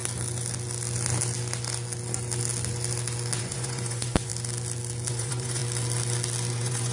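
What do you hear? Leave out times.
Stick-welding arc from a Montgomery Ward Powercraft welder burning a 7014 rod: a continuous crackling sizzle over a steady hum.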